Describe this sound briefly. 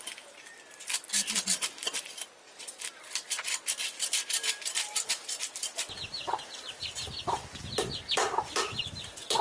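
A cleaver scraping the scales off a climbing perch (Anabas testudineus) on a wooden chopping block: rapid runs of rasping strokes and clicks, broken by short pauses.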